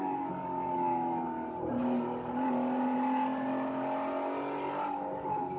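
Race car engine heard from inside the cockpit under hard acceleration, over road and wind noise. Its note drops at a gear change about two seconds in, then climbs slowly, and changes again near five seconds.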